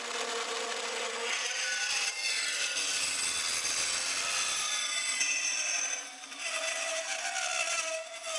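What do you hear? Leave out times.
Ridgid R8604B 18-volt cordless brushed-motor compact band saw cutting through a wide, thin-walled metal piece: very noisy, with wavering squealing tones over the grinding of the blade.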